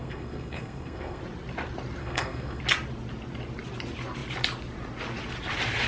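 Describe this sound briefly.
Close-miked chewing of fried, breaded food.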